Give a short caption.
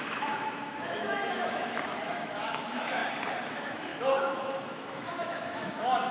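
Sharp cracks of hockey pucks struck off a stick and hitting a goalie's pads, several times, with skates scraping on ice and indistinct voices, all echoing in a large indoor rink.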